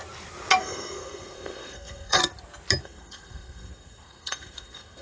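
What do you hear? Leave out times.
Stainless-steel melon baller scooping watermelon flesh in a glass dish.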